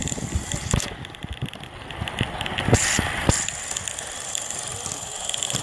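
Small garden-scale model steam locomotive running along the track: irregular clicking and rattling over a steady hiss, with a short louder rush of noise about two and a half seconds in.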